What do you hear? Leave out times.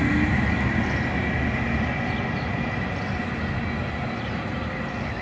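Duewag GT8N articulated tram pulling away from a stop and moving off, with a rumble and a steady high whine that fade as it recedes.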